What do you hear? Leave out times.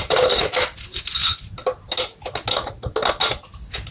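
Hand tools and steel head bolts clicking and clinking in short repeated bursts with a ringing metal tone, as the head bolts are run down into a Toyota 2AZ cylinder head before torquing.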